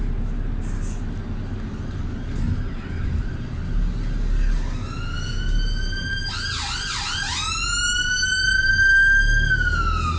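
Emergency vehicle siren: a wail rising from about halfway in, a quick run of yelps, then a long held tone that falls in pitch near the end. Under it runs the steady low rumble of the vehicle being driven.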